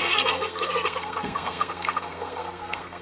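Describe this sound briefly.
Keurig K-Cafe single-serve coffee maker brewing an 8 oz cup from a K-Cup: a steady machine hum.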